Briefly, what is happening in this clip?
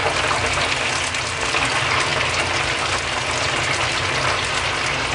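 Karaage chicken deep-frying in a pan of hot oil, a steady dense crackling sizzle of bubbling oil.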